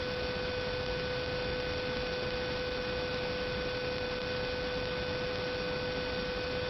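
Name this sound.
electrical hum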